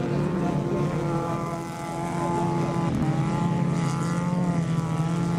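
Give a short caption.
Several small hatchback race cars' engines running hard on a dirt track, revving up and down through the gears.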